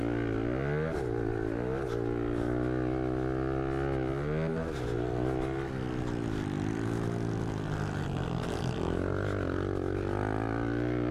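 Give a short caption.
Pit bike engine revving hard under race load.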